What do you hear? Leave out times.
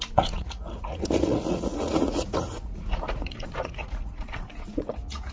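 Close-miked eating of noodles from a spoon: wet chewing, smacking and sucking mouth sounds with many small clicks.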